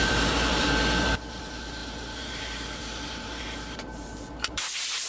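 Wood lathe running with a large MDF disc spinning while a hand-held sanding pad is pressed against its polyurethane-coated face, knocking down high spots in the dried finish: a steady hiss over the motor's whine. It turns quieter about one and a half seconds in, and the sound changes abruptly near the end.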